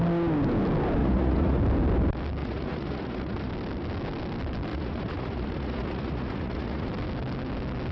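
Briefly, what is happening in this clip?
In-flight sound from on board an electric RC model aircraft: heavy wind rush over the onboard camera's microphone, with the electric motor's steady whine coming and going as the throttle is worked.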